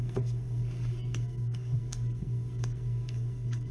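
Scattered light clicks and taps of glossy chrome trading cards being flipped and shuffled in the hands, over a steady low hum.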